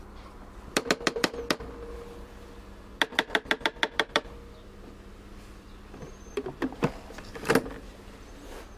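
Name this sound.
blender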